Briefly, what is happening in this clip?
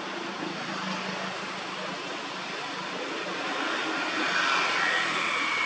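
A vehicle passing.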